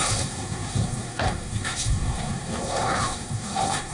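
Wooden spatula stirring thick chili-garlic paste frying in oil in a saucepan: soft scraping over a faint sizzle, with a sharp knock of the spatula against the pan about one and a half seconds in and another near the end.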